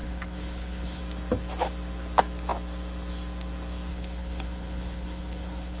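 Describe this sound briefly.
Steady low electrical mains hum.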